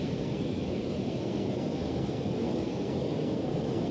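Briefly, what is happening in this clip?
Atlantic surf washing onto a sandy beach.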